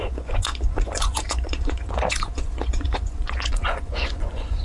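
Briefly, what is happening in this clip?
Close-miked eating: a person biting into and chewing a pink filled pastry, with many small wet mouth clicks, over a steady low hum.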